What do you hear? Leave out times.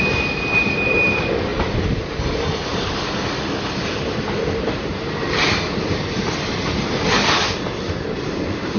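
Passenger train coaches rolling on two parallel tracks, a steady rumble of wheels with clickety-clack over the rail joints.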